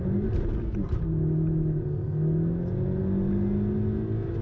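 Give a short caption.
A turbocharged 1.5-litre four-cylinder Honda Civic, heard from inside the cabin, accelerating through the gears of its six-speed manual.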